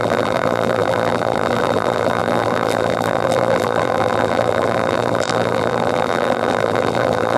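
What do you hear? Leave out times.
HO scale model freight train moving slowly through a yard: a steady engine-like drone.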